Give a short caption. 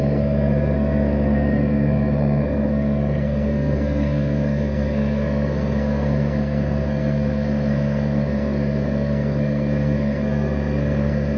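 Small boat's outboard motor running at a steady cruising speed while under way.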